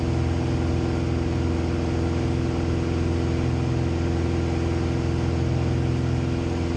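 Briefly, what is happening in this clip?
Single piston engine and propeller of a Van's RV homebuilt light aircraft running steadily through takeoff and climb-out, heard from inside the cockpit.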